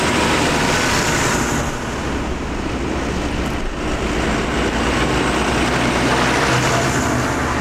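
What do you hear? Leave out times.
Farm tractors' diesel engines running as a line of tractors drives past one after another; the engine notes shift in pitch as each one approaches and passes.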